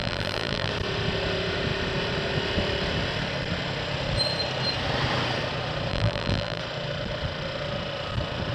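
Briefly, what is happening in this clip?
Motorcycle engine running steadily while riding, with road and wind noise on an action camera's microphone.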